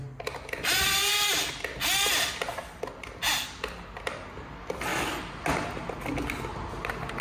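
Small electric gear motor of a toy excavator whining in several short bursts, each rising and falling in pitch, with gear clicks between, as the upper body swivels on its refitted gears and drive chain; the swing works again but weaker than before.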